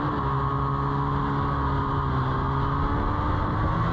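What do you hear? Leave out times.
Snowmobile engine running while riding, over constant rushing noise.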